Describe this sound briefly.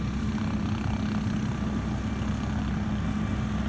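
London Air Ambulance MD 902 Explorer helicopter running steadily on the ground, its turbine engines giving a steady whine over the rushing noise of the rotor.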